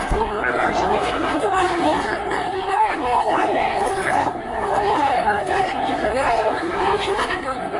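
A crowd of many people talking over one another, a steady mass of overlapping voices.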